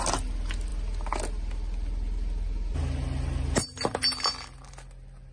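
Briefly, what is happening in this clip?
A car tyre crushing brittle objects over a low engine hum, with sharp cracks and glassy breaking in several short takes separated by cuts.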